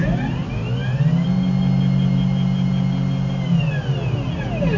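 Stepper motors of a gantry CNC machine whining through one move of the thread-laying head: the pitch rises over about a second and a half, holds steady, then falls away near the end. A thin, steady high tone runs under it.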